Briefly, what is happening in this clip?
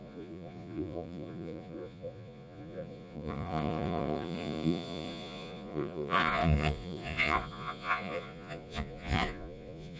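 Scuba diver's breathing heard underwater.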